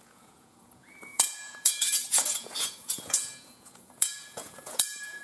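Steel swords and bucklers clashing in sword-and-buckler sparring: a rapid flurry of sharp metallic clangs with a ringing tail, then a few more single clashes about a second apart.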